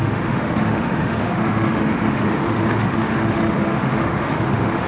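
Shopping trolley wheels rolling across a hard supermarket floor: a steady rolling rumble.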